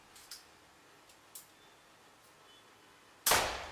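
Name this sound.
air pistol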